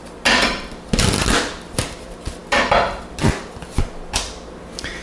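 Oracle cards being handled: drawn off the deck and set down on the table in an irregular series of short snaps and slides, about ten in all.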